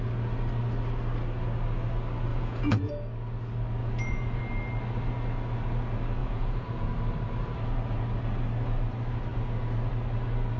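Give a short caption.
John Deere 6140M tractor's four-cylinder diesel engine running steadily under load while pulling a field cultivator, heard from inside the cab, with a thin steady whine over the engine drone.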